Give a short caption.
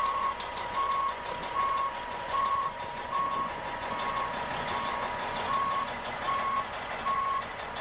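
Diesel semi tractor's Detroit Diesel Series 60 inline-six engine running as the truck moves slowly.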